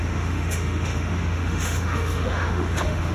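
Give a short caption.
Steady low outdoor rumble.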